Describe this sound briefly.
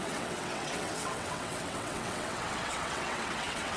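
Steady heavy road traffic, with trucks and other vehicles passing and engine and tyre noise throughout.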